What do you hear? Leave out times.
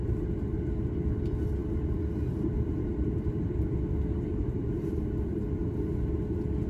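Steady cabin noise inside a Boeing 737-8 holding for takeoff: its CFM LEAP-1B engines idling with the cabin air system, a dense rumble carrying a steady mid-pitched tone.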